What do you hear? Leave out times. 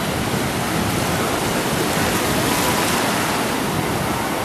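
Ocean surf breaking and washing through the shallows: a steady rushing wash that swells louder now and then as bigger waves come in.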